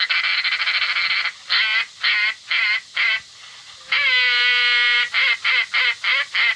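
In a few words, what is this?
duck call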